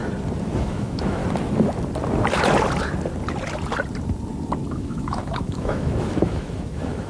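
Steady wind rumble on the microphone with water splashing at the side of a boat as a bass is released by hand; the loudest splash comes about two seconds in, followed by a few small clicks and drips.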